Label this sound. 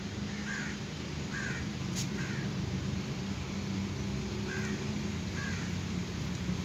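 crow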